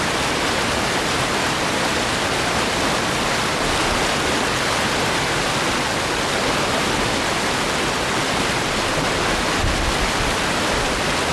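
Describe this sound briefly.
River rapids rushing steadily, a continuous white-water roar. A few brief low bumps of wind on the microphone.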